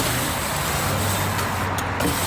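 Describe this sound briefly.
BMX bike rolling around a concrete bowl.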